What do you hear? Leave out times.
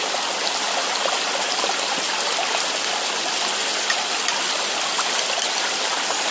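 Steady rushing of a flowing river.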